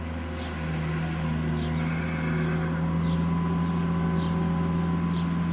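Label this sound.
tractor engine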